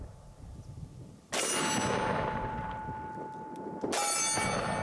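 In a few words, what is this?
revolver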